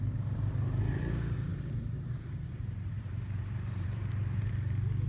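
Steady low rumble of wind buffeting the phone's microphone. Near the end there are a few faint rising-and-falling whines from the harnessed huskies.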